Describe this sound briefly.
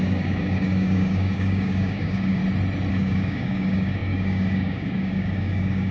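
Kubota DC-70 combine harvester's diesel engine running steadily under harvesting load: a continuous low drone.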